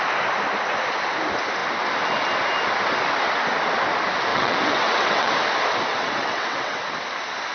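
Mediterranean sea surf washing against a rocky shore: a steady rush that swells a little past the middle and eases near the end.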